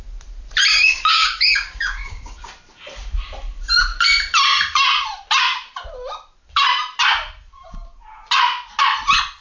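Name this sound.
puppy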